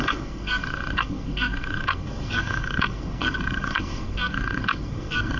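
A faint, regular chirp-and-click repeating a little faster than once a second: each time a short buzzy chirp, then a sharp click.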